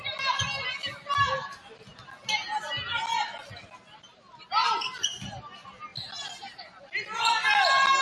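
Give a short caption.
Basketball dribbling on a hardwood gym floor, a run of short low thumps under the game.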